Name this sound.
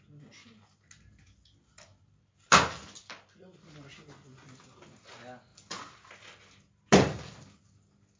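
bang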